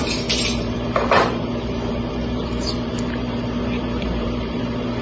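A few knocks of small objects being picked up and set down on a wooden table, the loudest a single sharp knock about one and a half seconds in. A steady low hum of room tone runs underneath.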